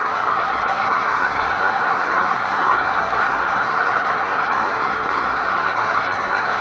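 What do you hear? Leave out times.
Paramotor's two-stroke engine and propeller droning steadily in flight.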